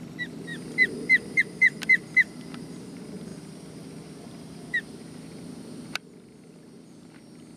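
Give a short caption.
Ospreys at their nest calling in short, high chirps.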